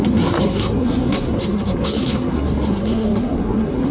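Inside a car's cabin with the engine idling: a steady low hum and rumble, with faint scratchy rustles and small clicks over it.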